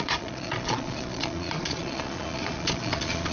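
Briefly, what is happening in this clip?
Ceiling fan motor's hook and down-rod being worked loose from its metal top cover: scattered small metal clicks and rattles.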